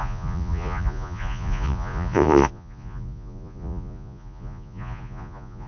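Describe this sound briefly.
Wind buffeting the microphone at the water's edge.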